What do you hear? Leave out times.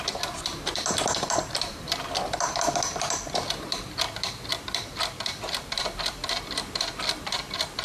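Vintage German Weimar Uhren mechanical kitchen timer running, its clockwork giving a fast, even ticking, with a few louder knocks and rubbing sounds from the dial being turned and the timer being handled.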